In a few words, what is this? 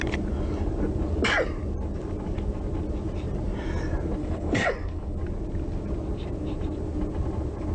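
train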